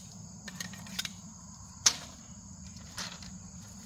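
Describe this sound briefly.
Machete striking and splitting a bamboo pole in irregular sharp knocks, over a steady high buzz of insects.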